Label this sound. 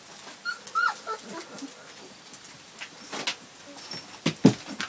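puppy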